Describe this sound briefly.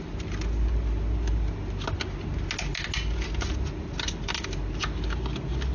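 Plastic blister pack of an ADATA DDR4 laptop RAM module being handled and opened.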